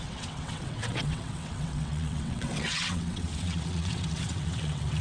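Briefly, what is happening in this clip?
Ground beef sizzling in a cast-iron skillet on a grill, with scattered faint crackles over a steady low hum.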